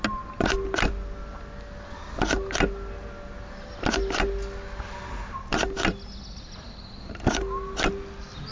Sound effects > Objects / House appliances
250607 05h10ish Albi Madeleine - Traffic light crossing button
Subject : The crossing button at traffic lights being clicked/pressed Date YMD : 2025 06 07 (Saturday). Early morning. Time = Location : Albi 81000 Taarn Occitanie France. Hardware : Tascam FR-AV2, Rode NT5 with WS8 windshield. Had a pouch with the recorder, cables up my sleeve and mic in hand. Weather : Grey sky. Little to no wind, comfy temperature. Processing : Trimmed in Audacity. Other edits like filter, denoise etc… In the sound’s metadata. Notes : An early morning sound exploration trip. I heard a traffic light button a few days earlier and wanted to record it in a calmer environment.
Outdoor, button, France, FR-AV2, Early-morning, click, hand-held, WS8, Urbain, NT5, morning, traffic-light, Single-mic-mono, Occitanie, Mono, Albi, handheld, crossing, Tarn, 2025, Rode, City, Wind-cover, Tascam, Early, Saturday, pressing, 81000